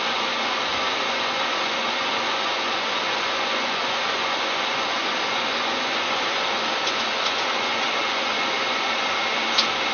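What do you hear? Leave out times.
Steady fan and air-conditioning hiss on an Airbus A350 flight deck.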